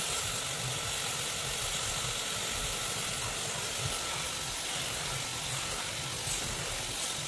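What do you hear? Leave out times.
Dyson hair dryer with its comb attachment blowing steadily on a high setting while hair is dried, an even rushing hiss with a faint high whine.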